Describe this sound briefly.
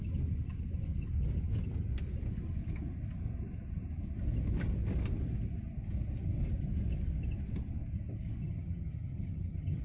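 Car driving along a road, heard from inside: a steady low rumble of engine and tyres that swells and eases a little, with a few light knocks.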